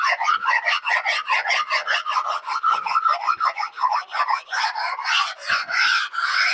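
Rough sharpening stone rubbed back and forth by hand over the oiled cast-iron table of a Bridgeport milling machine, stoning off burrs: a rasping scrape in quick short strokes, about four or five a second, changing to longer, slower strokes about four and a half seconds in.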